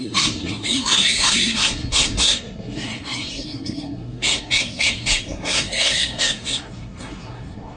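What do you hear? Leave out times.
Parrots squawking in several spells of rapid, repeated calls.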